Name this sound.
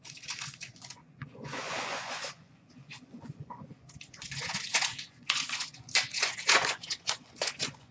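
card pack wrapper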